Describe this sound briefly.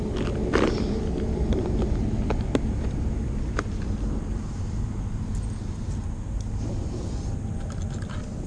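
Fishing lures and a plastic tackle box being handled as lures are picked through, giving scattered clicks and rattles over a steady low rumble of wind on the microphone.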